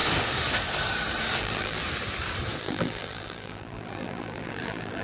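Axial SCX6 1/6-scale electric RC crawler truck driving through dry leaf litter and shallow creek water: a steady rush of rustling leaves and water over a faint whine from its motor and gears, with a few small knocks. The noise eases a little about three and a half seconds in.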